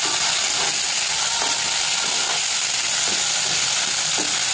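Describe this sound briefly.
Chopped onions and tomatoes sizzling in hot oil in a kadai, with a spatula scraping and stirring through them in short strokes.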